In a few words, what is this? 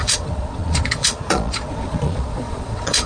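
gas hob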